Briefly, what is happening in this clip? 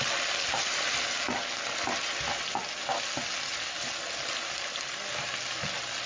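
Sliced onions sizzling in a nonstick frying pan while a spatula stirs them, with scattered light clicks and scrapes of the spatula against the pan.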